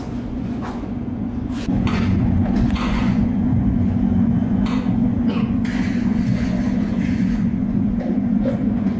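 A steady machine hum that gets louder about one and a half seconds in, with short rustling noises on top.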